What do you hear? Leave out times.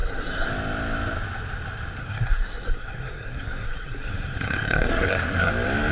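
Enduro motorcycle engine heard from on board the bike, revving up repeatedly as it accelerates and dropping in pitch at each gear change, over a steady rumble.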